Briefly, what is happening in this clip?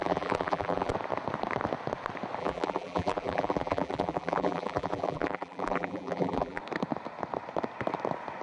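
Very heavy rain pelting down, the hiss crowded with sharp crackling drop impacts close by. Now and then a passing car's tyres swish through water on the road.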